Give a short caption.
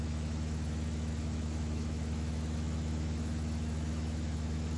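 Propeller aircraft's engine and propeller running steadily, heard from inside the cabin: a loud, even low hum with a constant rush of air over it.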